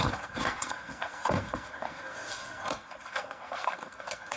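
Paper rustling with a handful of sharp clicks and knocks as a scrapbook page is handled and fitted onto the metal rings of a ring-binder album.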